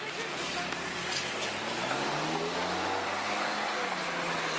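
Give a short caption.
Ferrari 458's naturally aspirated V8 accelerating at low speed as it drives past.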